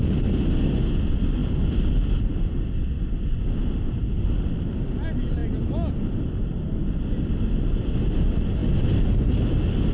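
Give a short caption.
Wind buffeting an action camera's microphone in paragliding flight.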